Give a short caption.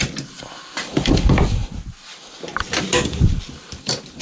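Irregular thunks, knocks and rattles of a Hobie kayak's metal-framed mesh seat being handled and shifted on the plastic hull.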